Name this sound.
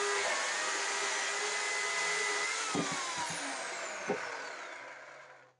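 chainsaw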